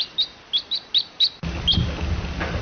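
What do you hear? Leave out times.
Baby chick peeping: faint runs of short, high chirps.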